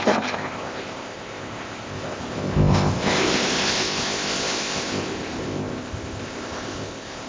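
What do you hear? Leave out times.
Recorded ocean water washing in slow swells.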